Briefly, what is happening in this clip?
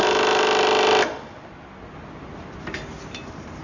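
Electric ticker-tape timer buzzing as it marks the tape during a trolley run.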